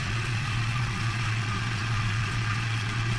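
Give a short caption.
Fish stocking truck idling: a steady, unchanging low engine drone.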